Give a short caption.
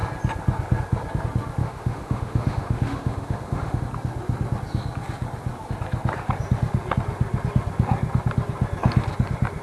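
Suzuki Smash's single-cylinder four-stroke engine idling steadily through an aftermarket Exos R5i exhaust, a low, even exhaust putter; the owner calls it a silent pipe.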